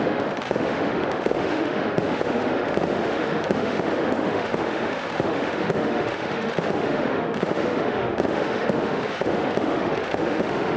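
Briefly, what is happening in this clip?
Firework cakes (multi-shot batteries) firing as a display: a dense, unbroken barrage of pops, bangs and crackle in quick succession, at an even loudness throughout.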